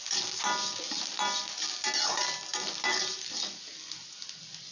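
Metal spatula stirring and scraping frying onions and moong dal around a metal kadai, each stroke making the pan ring, over a light sizzle. The strokes come about every half-second to second and stop a little after three and a half seconds in, leaving only the faint sizzle.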